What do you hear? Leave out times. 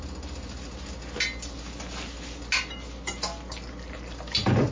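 Scattered clinks and knocks of dishes and utensils being handled on a kitchen counter.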